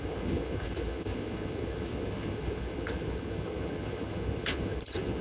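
A pet chipmunk nibbling and cracking the food held in its paws: scattered small, sharp clicks, with the loudest quick cluster near the end.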